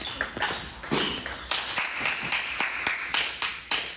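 Table tennis rally: the celluloid-type plastic ball clicking sharply off the rackets and the table, several clicks a second in quick succession.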